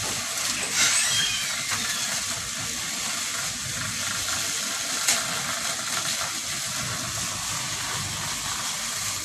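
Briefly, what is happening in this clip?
Black plastic bag crinkling and rustling as a kitten paws, bites and pushes it across a vinyl floor mat, a steady crackling with a few sharper crackles.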